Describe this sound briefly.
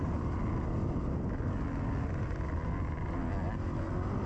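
Dirt bike engine running under way, heard close from the rider's own handlebars.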